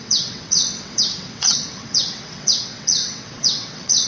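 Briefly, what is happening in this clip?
A bird calling.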